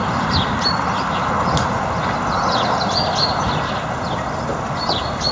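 A ridden horse's hooves on grass turf as it moves around the paddock, with short bird chirps several times over a steady low rumble.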